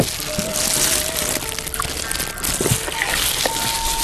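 Wet, sticky squelching and clicks as a plastic-gloved hand tears meat off a large beef rib bone coated in thick sauce, with the glove rustling. A faint held tone sounds in the background from about three and a half seconds in.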